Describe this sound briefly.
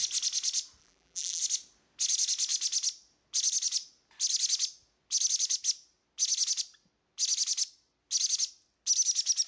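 Baby green-cheeked conures, three to four weeks old, giving begging calls to be fed.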